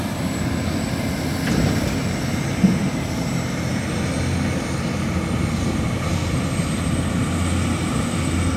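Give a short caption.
Diesel engines of large John Deere four-wheel-drive tractors running steadily under load as they push and pack a corn silage pile with front blades.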